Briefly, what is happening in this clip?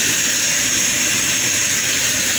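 Panasonic top-loading washing machine filling with water as a wash cycle begins: a steady rush of water pouring into the drum.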